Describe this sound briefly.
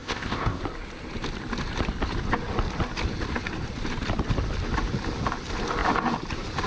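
Wind buffeting a helmet camera's microphone, with the rattle and tyre noise of a Cube Stereo Hybrid electric mountain bike riding over a rough forest dirt trail.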